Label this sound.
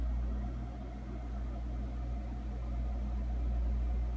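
background rumble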